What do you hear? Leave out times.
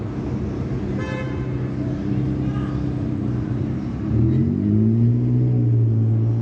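Street traffic noise: a steady rumble of vehicle engines.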